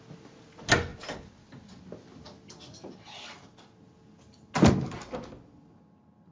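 A room door being opened and shut: a sharp clack about half a second in, then a louder thud of the door closing about four and a half seconds in, with a few faint knocks between.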